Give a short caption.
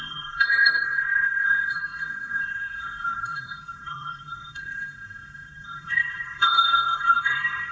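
Wind chimes ringing softly: scattered strikes of several metallic pitches, each ringing on and fading away.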